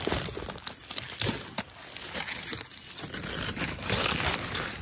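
Dry leaf litter rustling and crackling in irregular bursts as hands pick through it, over a steady high-pitched insect drone.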